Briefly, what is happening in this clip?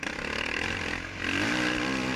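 Motocross bike engine heard from on board, revving up hard in several stretches and backing off in between, with sharp knocks and clatter from the bike along the way.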